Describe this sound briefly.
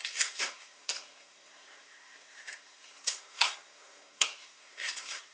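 A knife shaving and splitting kindling off a piece of firewood by hand, giving irregular sharp clicks and cracks, sometimes in quick runs.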